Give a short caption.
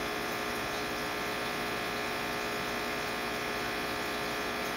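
Aquarium pump humming steadily.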